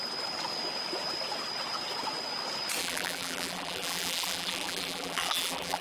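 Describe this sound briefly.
Shallow stream running steadily over rocks.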